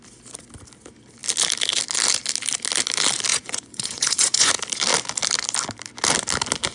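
A baseball card pack wrapper being torn open at its crimped seal and crinkled in the hands, with a dense run of crackling and tearing starting about one and a half seconds in.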